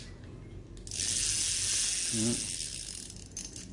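Daiwa size-2000 spinning fishing reel cranked by hand, its gears and rotor whirring steadily for about two and a half seconds from about a second in. A few clicks of handling surround it. The seller judges the reel to run smoothly.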